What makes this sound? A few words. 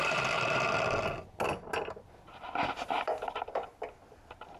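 angle grinder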